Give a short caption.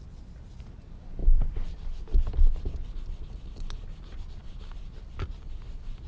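A degreasing wipe rubbing and scrubbing on a camper van's roof, cleaning the spots where the solar-panel brackets will be glued.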